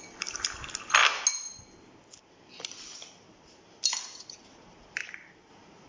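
Metal spoon stirring a thick spice-and-oil marinade in a ceramic bowl: scattered clinks and scrapes against the bowl, one clink ringing briefly about one and a half seconds in.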